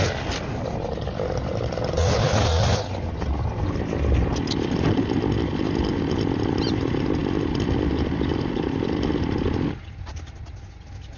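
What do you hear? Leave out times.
Stihl FS 220 two-stroke brushcutter running at high revs, cutting overgrown grass.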